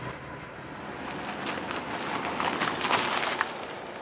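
Seat Toledo 1.8 20-valve driving on the road: a steady wash of engine and tyre noise that swells gently to about three seconds in, then eases off, with some wind noise mixed in.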